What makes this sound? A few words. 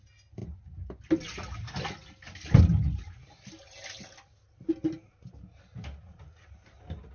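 pouring water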